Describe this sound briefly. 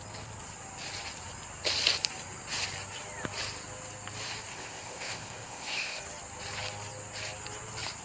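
Steady high-pitched drone of insects in woodland.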